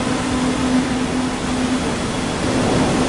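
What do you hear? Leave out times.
Steady industrial din of a steel plant's billet casting line and cooling bed: a constant low hum under a broad hiss of machinery.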